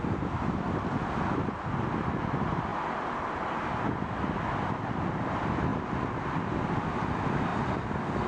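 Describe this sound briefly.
Steady outdoor rumble with wind buffeting the microphone, level and unchanging throughout.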